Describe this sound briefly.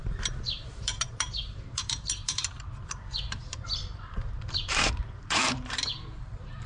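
Metal tools clicking, clinking and scraping on the bolts and fittings of a Subaru engine bay as the blow-off valve is unbolted with a cordless ratchet and socket.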